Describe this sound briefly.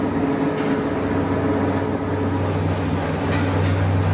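Steam-driven rice mill machinery running: belt-driven pulleys and milling machines making a steady, loud clattering din over a constant hum, with faint clicks.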